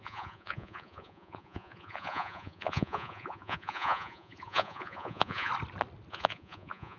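Water sloshing and washing against a small wooden outrigger boat's hull and bamboo outrigger float, swelling in waves a few times, with scattered sharp clicks and knocks.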